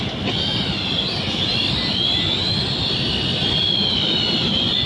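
Small red-and-black quadcopter drone flying, its propellers giving a steady high whine that wavers up and down in pitch as it manoeuvres, growing a little louder in the second half.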